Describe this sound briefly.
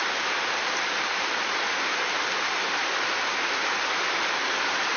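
Steady rain.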